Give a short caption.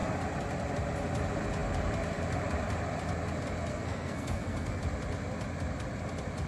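John Deere 5305 tractor's three-cylinder diesel engine running steadily under load, driving a rotavator through wet paddy mud.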